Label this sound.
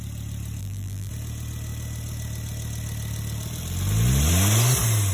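car engine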